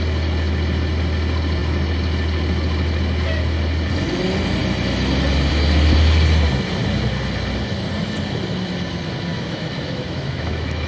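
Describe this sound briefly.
Cummins ISC diesel engine of a 1999 Nova Bus RTS transit bus with a ZF Ecomat automatic, heard on board from the back, running steadily as the bus drives.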